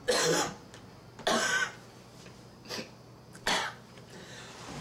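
A young man coughing: two hard coughs in the first two seconds, then two shorter ones.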